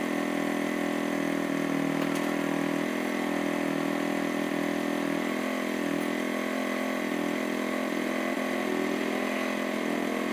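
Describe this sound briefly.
Motorcycle engine idling steadily while it warms up, its tappets freshly adjusted.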